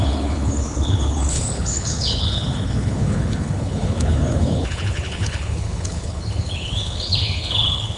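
Woodland ambience: a songbird sings two short chirping phrases, one about one and a half seconds in and another about seven seconds in, over a steady low rumble.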